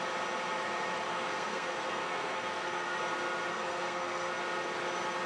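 A machine running steadily: an even drone with several constant whining tones and no change in speed.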